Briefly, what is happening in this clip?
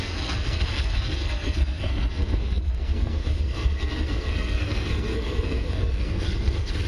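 Intermodal freight train's container well cars rolling past at close range: steel wheels on the rails making a steady rolling noise with a heavy low rumble.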